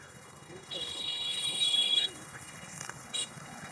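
Vehicle horn: one long, steady honk of about a second, cutting off abruptly, then a short toot about a second later.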